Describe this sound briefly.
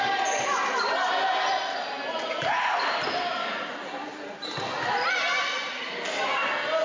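Basketball being dribbled on a hardwood court during live play, with players' and spectators' voices calling out, all echoing in a gym.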